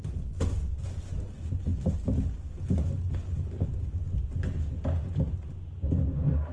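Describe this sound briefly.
Handling noises of PC parts and their cardboard packaging: a run of knocks, clunks and rustles over a constant low hum as a power supply is taken out of its box.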